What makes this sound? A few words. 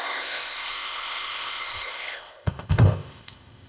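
hair dryer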